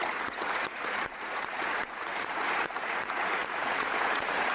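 Audience applauding, the applause building over the first second and then holding. The single claps of one person close to a microphone stand out at a steady pace of about two and a half a second.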